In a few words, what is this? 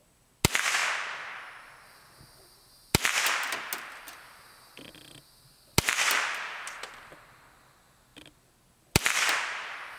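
rifle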